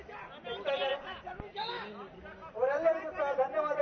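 Speech: men talking over a background of crowd chatter.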